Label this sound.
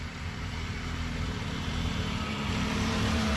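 snowmobile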